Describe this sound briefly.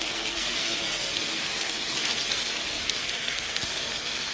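Z scale model diesel locomotives (Micro-Trains Line / American Z Line) running a freight train around the layout: a steady faint hiss of tiny motors and wheels on the rails, with a low steady hum underneath.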